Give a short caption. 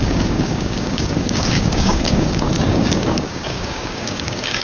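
Small campfire of dry twigs burning and crackling.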